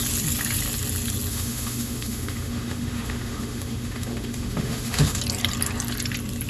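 Hot oil sizzling steadily around breaded flounder fillets frying in a pan, with a short knock of the slotted spatula about four and a half seconds in as a fillet is lifted out.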